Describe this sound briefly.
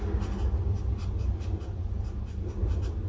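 Freshly sharpened usuba knife shaving a daikon radish into one thin continuous sheet (katsuramuki), the blade working up and down in small strokes while the radish is turned: a faint, crisp scratching made of many quick irregular ticks, over a low steady hum.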